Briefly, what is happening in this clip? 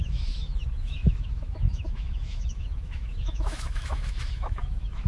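Birds chirping in many short, repeated calls over a steady low rumble.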